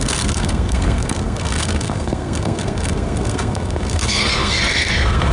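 JR Hokkaido 733 series electric train pulling slowly away: a low rumble with scattered light clicks from the wheels and track. About four seconds in comes a brief falling hiss, and near the end a steady whine begins.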